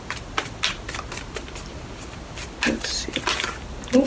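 Tarot cards being shuffled by hand: a few sharp card snaps and slaps over a soft rustle, the sharpest near one second and about three seconds in.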